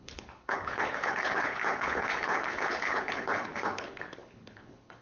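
Audience applauding: a few lone claps, then a burst of full applause about a second in that holds for about three seconds and dies away into scattered claps.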